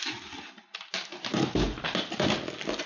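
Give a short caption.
Packaging being handled during unboxing: a cardboard shipping box and its wrapping rustling and crinkling as a pillow is pulled out.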